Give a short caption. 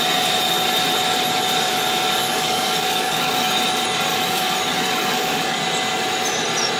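Metal lathe running and turning a metal bar, giving a steady motor-and-cutting whine with held tones.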